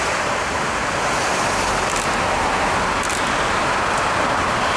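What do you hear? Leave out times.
Peppercorn A1 steam locomotive 60163 Tornado passing close beneath, heard as a steady rushing noise of steam and train, with a few short sharp clicks.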